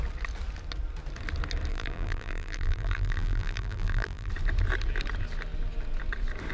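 Strong wind buffeting the camera's microphone as a heavy low rumble, with scattered sharp ticks and crackles over it.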